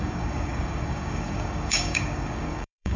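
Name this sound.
click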